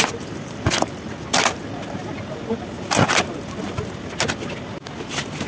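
Hands crumbling soft white cheese over oiled filo sheets in a baking pan, with a handful of light taps and clicks at irregular intervals.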